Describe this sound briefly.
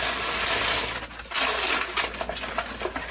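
Aluminium foil tape being peeled off its paper backing and pressed onto the furnace's sheet metal, with the backing paper crinkling.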